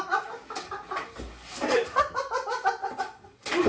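People giggling and laughing in quick bursts, with a heavy thump near the end.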